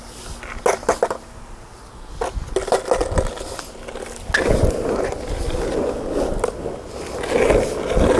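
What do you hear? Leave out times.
Skateboard rolling over asphalt.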